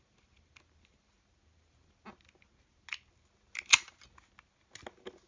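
Master combination padlock being worked by hand: faint ticks of the dial turning, then several sharper clicks and clacks, the loudest about three and a half seconds in as the shackle is lifted and comes free of the lock body.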